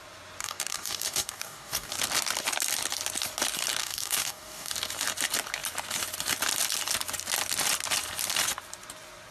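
Thin clear plastic bag crinkling and tearing in irregular handling for about eight seconds as it is opened and a plastic model-kit sprue is taken out, then it stops. A couple of short knocks follow near the end.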